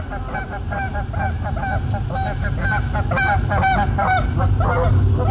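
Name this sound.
goose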